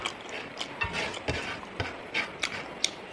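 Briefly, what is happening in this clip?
Eating sounds of someone chewing curried chicken wings.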